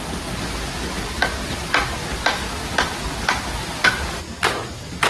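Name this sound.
knocking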